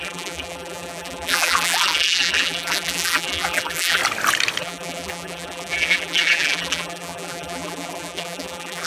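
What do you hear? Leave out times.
Water splashing and trickling in irregular bursts as hands scoop water over a large opened shell and it runs off, with quieter stretches in between.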